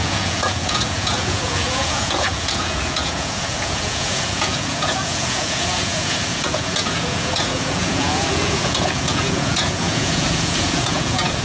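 Metal spatula clanking and scraping against a wok as green vegetables are stir-fried over a gas burner, over a steady sizzle. The sharp clinks of the spatula come irregularly, about one a second.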